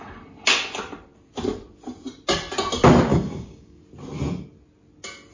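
Metal clunks and knocks of a Kenwood Cooking Chef stand mixer as its tilting head is raised and the stainless-steel bowl is unlocked and lifted off the base: about seven separate knocks, the loudest a little after two and a half seconds in, over a faint steady hum.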